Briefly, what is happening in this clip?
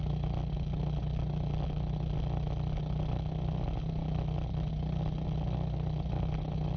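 Small outrigger fishing boat's engine running steadily under way, with water rushing along the hull.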